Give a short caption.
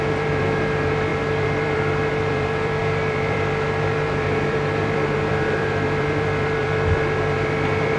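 Steady electrical hum at a low level.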